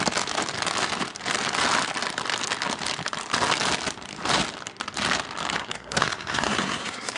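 Metallised anti-static shielding bag crinkling and crackling continuously as a motherboard is worked out of it, with many sharp crackles.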